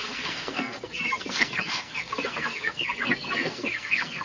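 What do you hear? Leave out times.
A flock of white broiler chickens peeping and clucking nonstop, many short falling chirps overlapping, with a few sharp clicks scattered through.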